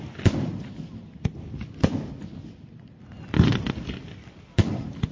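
Fireworks display: a string of about seven sharp bangs from bursting shells, irregularly spaced, the biggest followed by a rumbling echo that trails off.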